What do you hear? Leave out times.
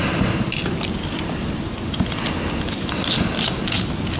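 Scattered small clicks and light ticks of a precision screwdriver backing tiny screws out of the metal back plate of an iPhone 6 screen assembly.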